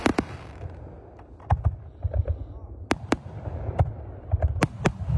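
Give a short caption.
Aerial fireworks bursting overhead: sharp bangs in irregular clusters.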